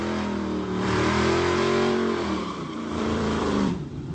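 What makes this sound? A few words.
car engine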